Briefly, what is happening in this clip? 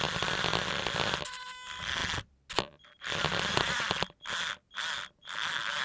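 Small electric motors in a Tamiya double gearbox whining as the tracked RC tank drives, the pitch wavering with speed. It runs in stretches.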